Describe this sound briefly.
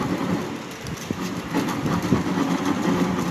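Copper magnet wire rustling and scraping as hands push coil turns into the slots of a pump motor's steel stator, over a steady low mechanical rumble.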